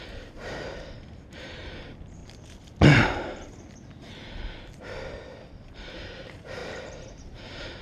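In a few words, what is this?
breathing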